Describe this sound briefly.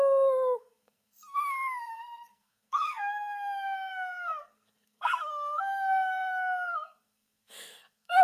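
A merle puppy howling in a run of about eight short calls, each falling in pitch.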